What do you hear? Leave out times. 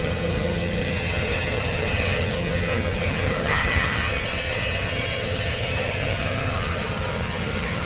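Bench grinder running with a buffing wheel as a golf iron's head is pressed against it: a steady motor hum under the hiss of the wheel buffing the metal.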